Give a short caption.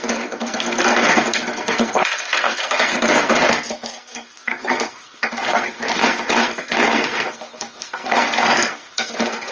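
Drawknife shaving a wooden axe handle clamped in a vise.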